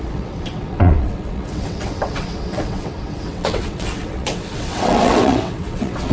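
Upper kitchen cabinet door swung shut with one sharp bang about a second in, followed later by a lighter click and a short rustle.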